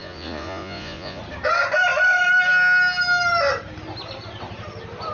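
A rooster crows once: a single drawn-out, steady call of about two seconds, starting about one and a half seconds in.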